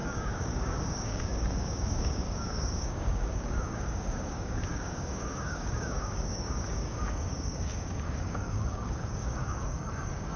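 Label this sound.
cicadas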